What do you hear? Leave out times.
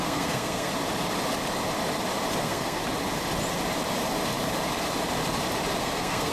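Blizzard wind blowing hard, a steady, even rushing noise with no gusting breaks.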